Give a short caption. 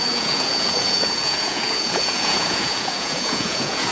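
Cicadas droning in one steady, high-pitched tone, over a constant rustling background noise.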